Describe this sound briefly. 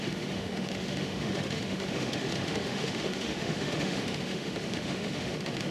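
Steady rain falling, with individual drops ticking through it, over a steady low hum.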